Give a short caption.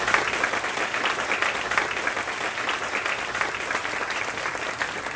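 Audience applauding.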